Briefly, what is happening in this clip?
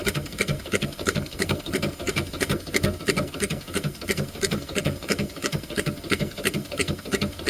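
Small Stirling hot-air engine running steadily.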